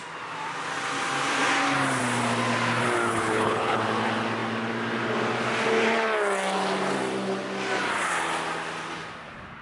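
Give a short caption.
Several cars driving past at speed one after another, engines under hard acceleration. Their pitch climbs and steps through gear changes.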